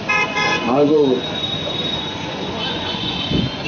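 A vehicle horn sounding two quick short toots near the start, followed by a man's voice over a microphone and a faint, steady high tone in the second half.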